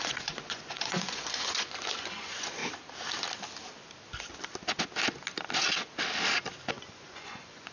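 Handling noise: scattered light clicks and rustling as a Lego Technic truck is handled and the camera brushes against clothing, busiest about five to six and a half seconds in. No motor is running.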